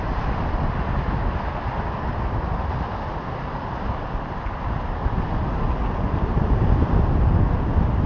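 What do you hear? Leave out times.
Wind rushing over a GoPro camera's microphone as a high-altitude balloon payload climbs.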